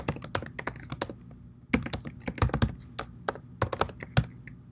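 Typing on a computer keyboard: two quick runs of keystrokes with a short pause between them, then a single key press near the end.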